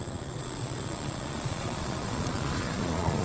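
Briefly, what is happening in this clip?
A motor vehicle's engine running and growing louder as it comes closer.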